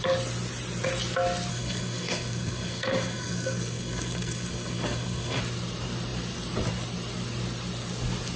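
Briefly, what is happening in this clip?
Onion rings sizzling in oil as they brown in a slow cooker pot, stirred with a wooden spatula that clicks and scrapes against the pot now and then.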